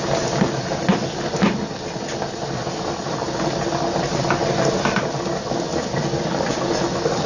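Knife and then a metal spoon cutting through the baked pastry crust of a chicken pot pie, with a few sharp clicks and scrapes of metal against the pie dish, over a steady hiss.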